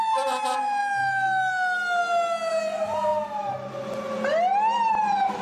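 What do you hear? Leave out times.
Fire engine siren: a long wail falling slowly in pitch.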